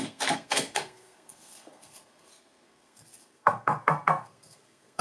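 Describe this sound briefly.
One-handed quick-grip bar clamp being ratcheted tight on a wooden guide block.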